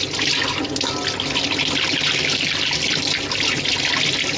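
Cold running water splashing steadily over pieces of salt-cured catfish as they are rinsed clean of salt and slime.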